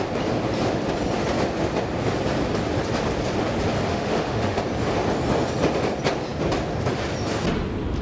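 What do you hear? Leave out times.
Steady, loud mechanical rattling and clattering with rapid clicks running through it, like a rail car running over track.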